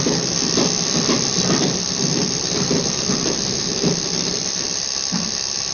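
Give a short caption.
Handheld permanent-makeup tattoo machine running with a steady high-pitched hiss while eyeliner is tattooed along the eyelid.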